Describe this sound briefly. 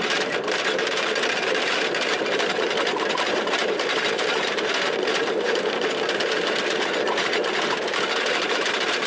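Small trolley train running along the track, a steady rumble of wheels and cars with continuous rattling and clicking from the running gear.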